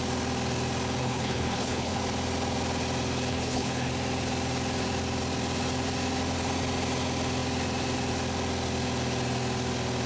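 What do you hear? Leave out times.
Piper Arrow's four-cylinder engine and constant-speed propeller droning steadily, heard inside the cockpit on final approach.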